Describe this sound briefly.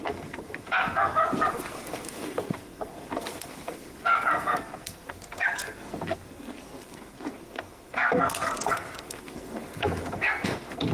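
Hucul horses grazing in snow: dense crisp tearing and crunching as they crop grass from under the snow and chew it. Before that, about five short animal calls come over a low rumble in the first part.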